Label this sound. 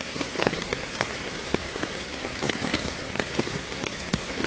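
rain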